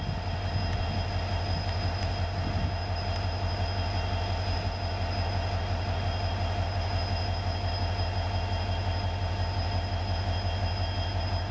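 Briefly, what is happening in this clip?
EMD GT46MAC (WDG-4) diesel locomotive's 16-cylinder two-stroke 710 engine humming at standstill.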